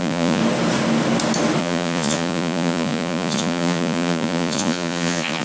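Computer mouse button clicks: a few faint, spaced-out pairs of ticks, then louder clicks near the end, over a steady low hum.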